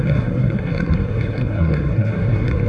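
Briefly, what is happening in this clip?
Wind buffeting the microphone of a GoPro on a moving mountain bike, a steady loud rumble with tyre noise from the paved path underneath.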